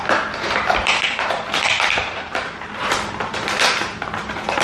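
Clear plastic clamshell food container crackling and clicking as its seal is pulled and the lid is pried open, in a run of irregular sharp crinkles with one louder snap near the end.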